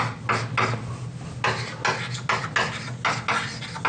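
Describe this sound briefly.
Writing on a lecture board.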